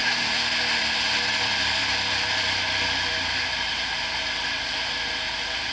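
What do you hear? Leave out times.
Motorcycle engine climbing in pitch as the bike accelerates.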